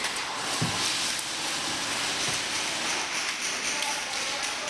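Airsoft electric guns firing in a large hall, a dense patter of rapid ticks from the shots and BBs striking surfaces.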